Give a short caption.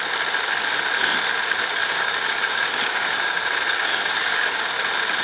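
Workshop machine tool running steadily with a constant whine, cutting in and stopping abruptly.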